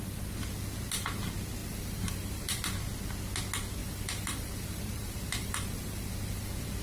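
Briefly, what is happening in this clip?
Small push-buttons on the side of a GK-mini++ Geiger counter being pressed to step through its menus.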